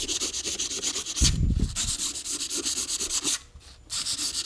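240-grit sandpaper rubbed by hand in quick, even strokes over the clutch cup of a Dana 44 Powr-Lok limited-slip differential, scuffing a crosshatch pattern to break the glaze left by the clutch plates. A low thud comes about one and a half seconds in, and the strokes stop briefly near four seconds.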